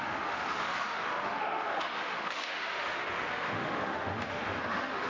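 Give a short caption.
Ice hockey play in an indoor rink: a steady scraping hiss of skates on the ice, broken by a scattering of sharp knocks from sticks and puck.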